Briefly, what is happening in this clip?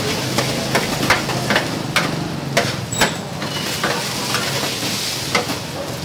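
Noodles sizzling on a flat metal griddle while a metal spatula scrapes and clacks against the plate as they are stir-fried, a steady hiss broken by many quick sharp clicks.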